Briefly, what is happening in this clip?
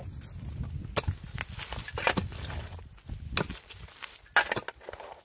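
A pickaxe striking rocky soil and roots while a shovel blade scrapes through earth and stones.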